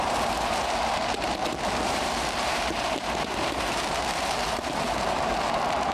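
Fireworks crackling steadily, with a handful of sharper pops scattered through.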